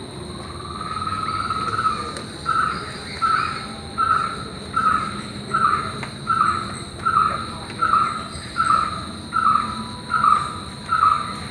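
An animal's short call repeated steadily, about one and a half times a second, after a first drawn-out rising note. Under it runs a steady, high-pitched insect drone.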